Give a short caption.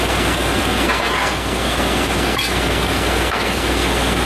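Borewell drilling rig's engine and ELGI air compressor running loud and steady.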